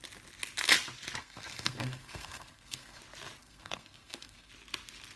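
Plastic bubble wrap crinkling in the hands as a bubble-wrap bag is handled and opened, in irregular crackles, the loudest about a second in.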